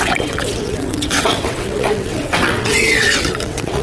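Metal spatula stirring watery curry in an iron karahi, with scraping clicks against the pan, over a dove cooing repeatedly in the background.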